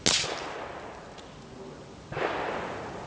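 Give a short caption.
Tikka T1x .22 LR rifle firing Winchester Subsonic 42 gr rounds.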